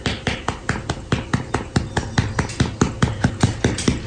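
A hand patting a miniature dachshund's back through a fleece blanket in quick, even pats, about five a second, to burp her after a meal.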